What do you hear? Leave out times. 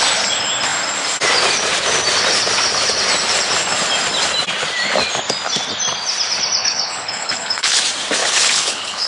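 Small woodland birds chirping and singing throughout.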